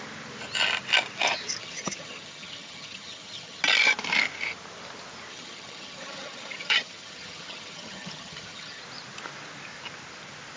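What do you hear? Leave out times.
Rural outdoor ambience: bird calls over a steady background haze, with scattered short clicks and bursts.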